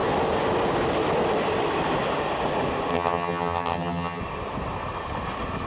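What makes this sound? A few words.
train horn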